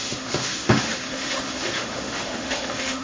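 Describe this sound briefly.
Wire whisk stirring thick sesame-seed batter in a glass mixing bowl: a steady swishing scrape with three sharp clinks of the whisk against the bowl.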